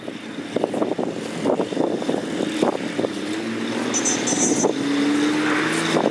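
Komatsu crawler bulldozer's diesel engine running under load as it pushes a pile of soil, with repeated clanks and knocks from its steel tracks and the moving dirt. The engine note rises slightly about halfway through.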